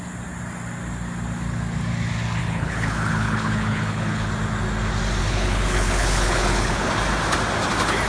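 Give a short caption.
Highway traffic: truck and car engines running.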